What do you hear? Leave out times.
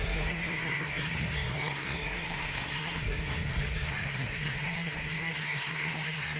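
WLtoys V959 mini quadcopter's brushed motors and propellers whirring steadily, close to the onboard camera's microphone, with a thin high whine that wavers slightly in pitch as the throttle shifts.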